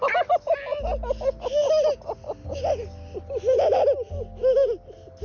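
A young girl laughing hard in several runs of quick, high-pitched giggles, with short breaks between them.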